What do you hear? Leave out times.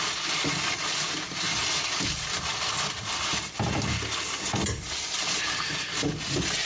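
Kitchen paper towel rustling and rubbing as it wipes the cut ends of copper pipe clean and dry for soldering, with scattered knocks and bumps.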